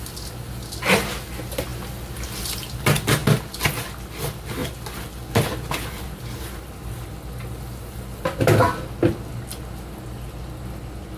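A metal spatula knocking and scraping against a wok, a handful of sharp clatters with a quick cluster about three seconds in and another near nine seconds, over a steady low hum.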